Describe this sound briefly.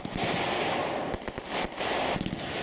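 World Class Fireworks 'True Art' 500-gram consumer fireworks cake firing a continuous barrage.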